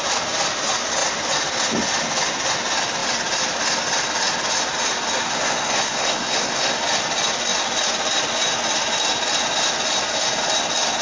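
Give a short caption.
Meccano model Corliss steam engine running, its metal rods, linkages and spinning flywheel making a fast, even mechanical clatter.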